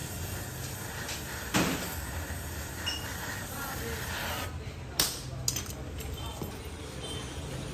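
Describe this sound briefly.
Gas welding torch hissing steadily while brazing a stainless steel motorcycle exhaust, over a low workshop hum.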